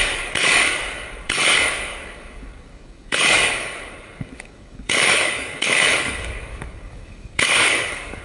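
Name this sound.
gunshot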